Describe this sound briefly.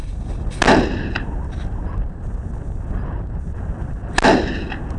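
Three shots from a Smith & Wesson AR-15 rifle in .223/5.56 firing 62-grain ballistic-tip rounds.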